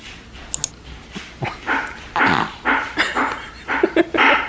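Young infant grunting and making short squeaky vocal noises, a couple a second, through the second half, with two sharp clicks about half a second in.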